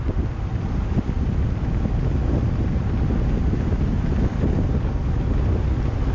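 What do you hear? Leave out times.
Heavy wind buffeting on an action camera's microphone during a fast downhill kick-scooter ride, a steady low rumble.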